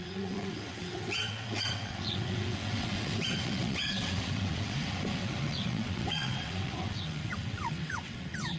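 Young beagle puppies giving short, high-pitched yips and whimpers, a handful spread out, with a quick run of falling whines near the end.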